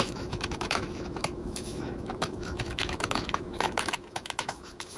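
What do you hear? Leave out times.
Hands handling the plastic keyboard assembly and its clear backing sheet inside a Lenovo ThinkPad X240: faint scattered clicks, scratches and rubbing of plastic.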